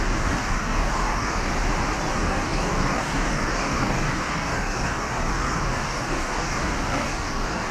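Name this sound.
jet engine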